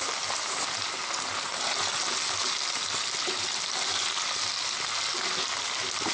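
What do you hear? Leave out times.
Cubed potatoes and mushrooms sizzling in hot oil in a cast-iron skillet.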